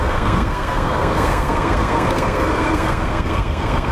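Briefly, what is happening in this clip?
Motorcycle engine running steadily while riding, mixed with heavy wind rush on the microphone.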